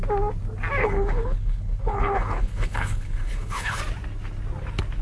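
Newborn puppies whimpering and squeaking while they nurse: short, high, wavering mewling cries, several in quick succession in the first half, thinning out near the end.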